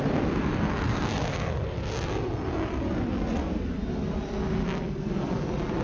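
Aircraft flying past overhead: loud engine noise whose pitch falls as it goes by.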